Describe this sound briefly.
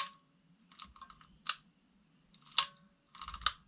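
Pull-chain switch on a plastic lamp-holder light fixture being tugged on and off over and over, clicking about a dozen times at uneven intervals. The fixture is being cycled to test a poor, arcing connection.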